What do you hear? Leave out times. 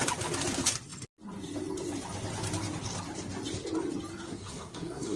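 Domestic pigeons cooing, several low rolling coos overlapping with one another.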